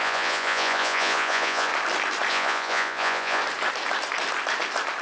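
Audience applauding, growing a little fainter near the end.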